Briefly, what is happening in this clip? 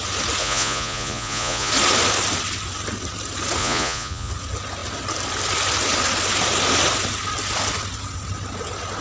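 Small waves breaking and washing up a sandy beach.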